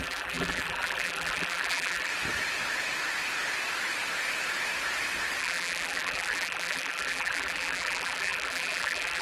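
Heavy rain falling steadily, an even hiss, with a fast, regular pulsing noise running through it.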